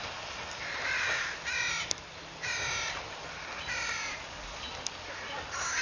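A bird giving about five harsh, repeated calls spaced roughly a second apart, with a few sharp ticks in between.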